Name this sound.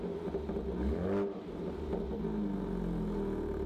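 car exhaust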